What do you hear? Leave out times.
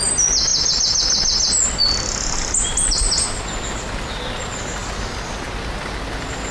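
Wild birds singing in short high chirps, with a fast trill of repeated notes, over a steady hiss of light rain.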